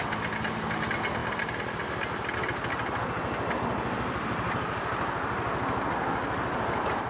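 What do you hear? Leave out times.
Farm tractor's diesel engine running steadily under load as it tills dry ground, with a dense mechanical clatter from the working machinery.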